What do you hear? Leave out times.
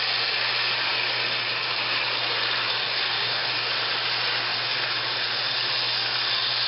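N-scale model trains running on the track, a steady whirring hiss over a low steady hum.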